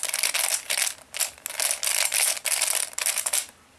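Square-1 puzzle's plastic layers being turned quickly by hand: a fast run of clicks and clacks as the layers rotate and the middle slice flips, easing off briefly near the end.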